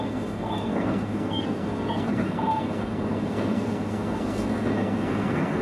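Inside a JR Hokkaido H100 "DECMO" diesel-electric railcar running along the line: a steady low drone from the car with the rumble of its wheels on the rails.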